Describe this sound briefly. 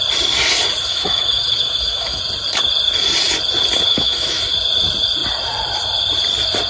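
Night insects trilling steadily at one high pitch, with intermittent close-up chewing, tearing and crunching of roasted rat meat and bones.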